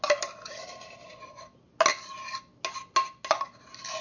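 A metal spoon scraping and clinking against the inside of a stainless steel milk-frothing pitcher as thick frothed milk is scooped out, about six sharp clinks with a short metallic ring and softer scraping between them.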